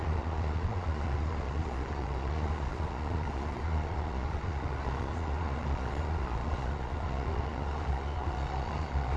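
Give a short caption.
Electric commuter train running through a tunnel: a steady, heavy rumble of wheels on rail, heard from inside the front car.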